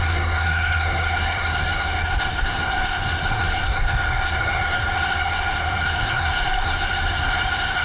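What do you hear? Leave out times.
Coaxial copter's electric motors and counter-rotating propellers running in steady forward flight: a steady whine whose pitch wavers slightly, over a low hum.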